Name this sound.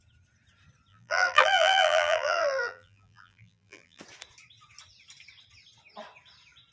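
rooster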